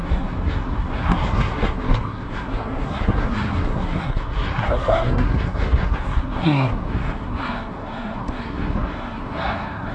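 Wind rumble on a body-worn action camera's microphone during a football match, with the wearer's footfalls on artificial turf as short knocks and players' voices shouting briefly in the distance.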